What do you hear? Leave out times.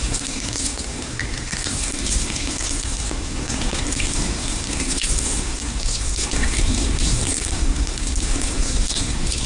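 Oiled hands rubbing and sliding together close to the microphone, making irregular wet, sticky clicks and squishes.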